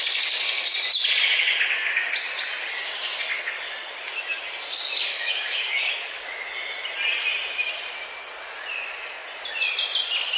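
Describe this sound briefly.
Several songbirds chirping and singing, short calls and trills overlapping one after another, over a faint steady background hiss.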